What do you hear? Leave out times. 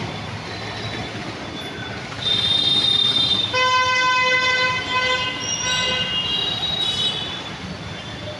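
Busy road traffic with vehicle horns honking.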